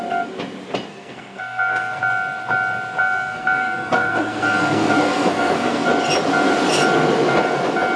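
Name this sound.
railroad crossing bell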